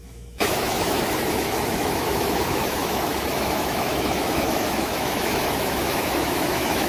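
A steady, even rushing noise with no rhythm that starts abruptly just under half a second in.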